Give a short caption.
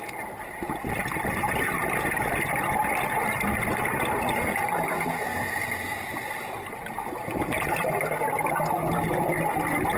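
A scuba diver's exhaled bubbles leaving the regulator, heard underwater through a GoPro's waterproof housing.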